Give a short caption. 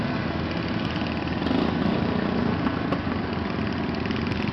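Wheel Horse C120 garden tractor's single-cylinder engine idling steadily.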